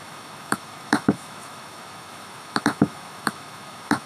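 Computer mouse clicking, about seven sharp clicks, several in quick pairs, against near silence.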